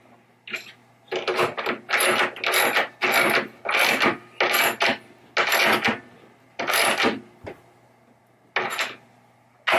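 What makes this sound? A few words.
ratchet wrench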